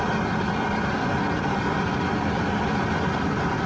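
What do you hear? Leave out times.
Steady busy-street noise, dominated by traffic and engines.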